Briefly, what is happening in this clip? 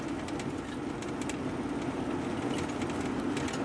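Steady road and tyre noise of a car driving over a bridge deck.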